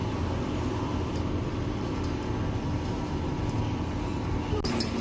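Steady background hum and hiss, with faint soft rubbing and a few light ticks from a ball of dough being rolled under the palm on a wooden board.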